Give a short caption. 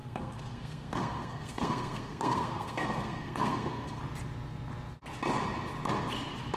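Tennis ball being struck by rackets and bouncing on the court.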